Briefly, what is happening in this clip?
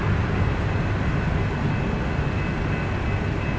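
BNSF freight train rolling by with a steady low rumble and a few thin high tones held over it, the whole sound slowly easing off.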